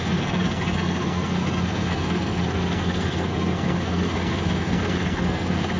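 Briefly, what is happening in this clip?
Kubota DC-105X combine harvester running steadily with a low, even drone while it cuts and threshes standing rice.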